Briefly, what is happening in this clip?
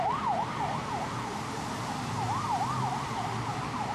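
Emergency vehicle siren in a fast yelp.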